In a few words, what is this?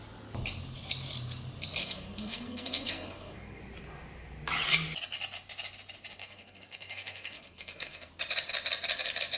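scrubbing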